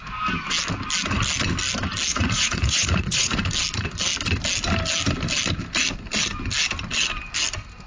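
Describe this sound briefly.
Socket ratchet wrench clicking as bolts on the seat bracket are tightened.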